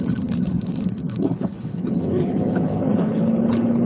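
Inside a moving car: a steady low rumble of engine and road noise. A steady hum joins in about three seconds in.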